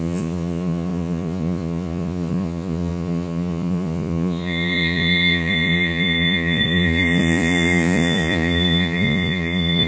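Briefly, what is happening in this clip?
Electric multiple unit standing at the platform with a steady hum, sounding its door-closing warning.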